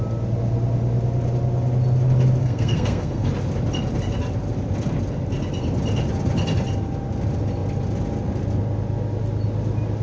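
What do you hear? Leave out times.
Volvo B9TL double-decker bus heard from the upper deck: its Volvo D9B six-cylinder diesel idling at a stop.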